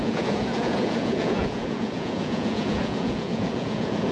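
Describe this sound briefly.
Express passenger train running along the track, heard from on board a general coach: a steady, loud rumble of the moving train.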